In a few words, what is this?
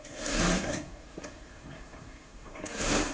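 sewing machine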